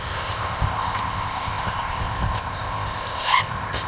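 Diatone Roma F5 V2 five-inch FPV freestyle quadcopter flying at a distance, its motors and propellers a faint steady whine over a low rumble, with a brief rising-and-falling rev near the end.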